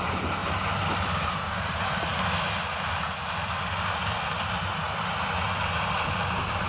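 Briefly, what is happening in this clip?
Claas Lexion 760 TT combine harvester with a nine-row Geringhoff corn header running steadily under load while harvesting grain maize: a deep engine hum under the dense noise of the header and threshing gear.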